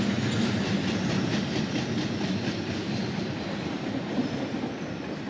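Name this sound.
freight train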